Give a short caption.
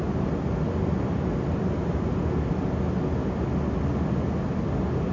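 Steady interior noise of an Embraer ERJ145 regional jet in cruise: the low drone of its Rolls-Royce AE 3007 turbofans mixed with the rush of air past the fuselage, heard from inside the aircraft.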